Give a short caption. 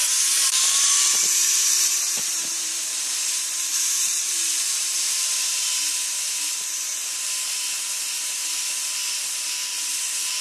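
Electric angle grinder with a sanding disc running steadily while sanding a wooden stick: a motor whine over the hiss of abrasive on wood.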